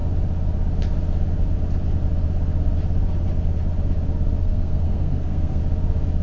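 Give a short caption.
Samoyed puppy panting softly, with faint rustles of fur being stroked, over a steady low hum.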